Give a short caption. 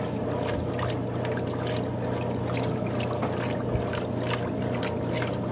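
Top-loading washing machine agitating a load of laundry in water: steady sloshing and splashing over a constant motor hum.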